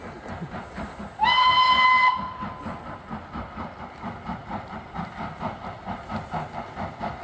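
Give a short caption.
Steam locomotive hauling a train.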